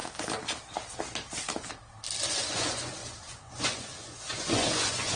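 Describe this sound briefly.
Rummaging in a shopping bag: rustling and crinkling with small clicks and handling noises.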